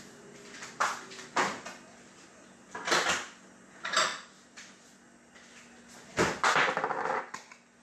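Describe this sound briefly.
Kitchen items clinking and knocking on a counter as a glass bottle is capped and set down and jars and measuring spoons are handled: about ten separate knocks and clatters scattered through, over a faint steady hum.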